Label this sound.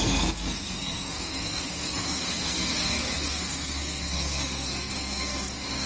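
rotary tool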